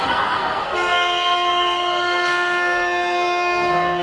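Ice hockey arena horn sounding one long, steady blast that starts about a second in, over the murmur of the crowd.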